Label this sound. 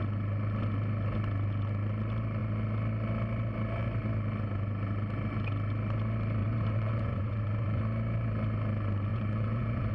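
motorcycle engine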